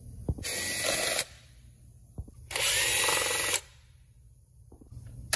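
Power drill with a long extension bit running in short bursts to back out the screws of an engine's top cover. There are two bursts of about a second each with a steady whine, and a third starts near the end.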